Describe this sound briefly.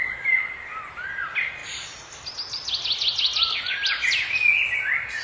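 Several birds singing and calling over a steady hiss.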